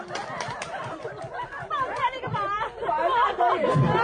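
Excited voices of a crowd chattering and calling out over one another, some pitched high.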